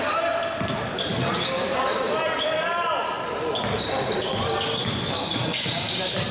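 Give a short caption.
Basketball dribbled on a hardwood gym floor, with players' and spectators' voices echoing around the gym.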